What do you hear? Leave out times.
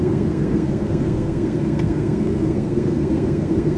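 Steady low hum of the car running at idle, heard inside the cabin, with a few light clicks and taps as the dashcam cord is pressed into the headliner trim.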